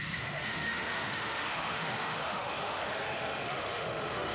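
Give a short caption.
Jet airliner departing at takeoff power.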